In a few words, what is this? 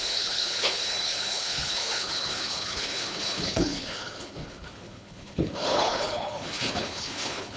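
running water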